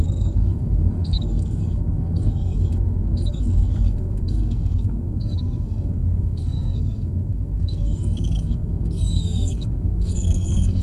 Filey, UK - the dog goes to the beach ...
The dog goes to the beach ... very occasionally we have a dog we take to the beach ... it's a rarity for her ... she gets excited and whimpers ... whines ... trills ... chirrups etc ... the whole way in the back of the car ... recorded with Olympus LS 11 integral mics ...
12 October 2016